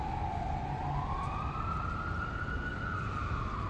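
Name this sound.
siren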